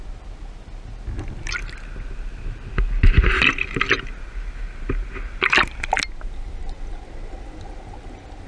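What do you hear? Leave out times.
Muffled water sound heard through a submerged GoPro's waterproof housing: a steady low rumble with scattered clicks and taps.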